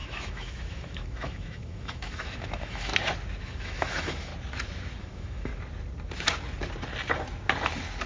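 Paper pages of a picture book being handled and turned: scattered crackles and light taps over a steady low hum.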